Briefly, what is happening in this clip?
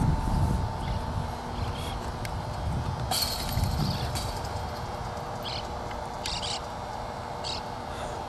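Outdoor ambience: scattered short bird chirps over a steady low hum.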